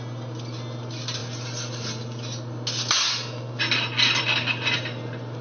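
Forge tongs and tools clinking and scraping against each other and the coals of a coal forge, over a steady low hum. The loudest clank comes about three seconds in.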